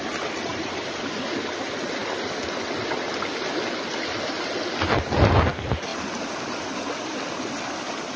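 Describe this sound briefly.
Fast-flowing creek water rushing steadily, with sand and water poured from a plastic basin over a grass-mat sluice in the current.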